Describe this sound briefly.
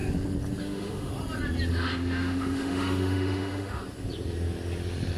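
A nearby engine idling steadily, its speed dipping and picking up briefly a couple of times, with voices in the background.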